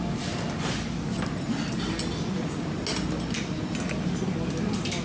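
Cutlery clinking against dishes at a meal table: scattered light clinks over low room noise, the sharpest about three seconds in.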